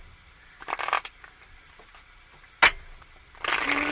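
A deck of tarot cards being shuffled by hand: soft scuffs of cards sliding, a sharp tap a little before three seconds in, then a riffle shuffle near the end with the cards fluttering together in a rapid burst.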